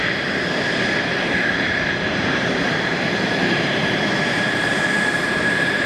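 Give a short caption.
Mitsubishi F-2 fighters taxiing past, their single F110 turbofan engines giving a steady high whine over a hiss.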